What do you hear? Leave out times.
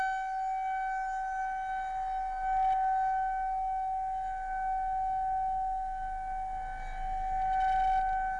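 Pole-mounted outdoor warning siren, running on battery backup, holds a steady wail whose loudness swells and fades as the horn rotates.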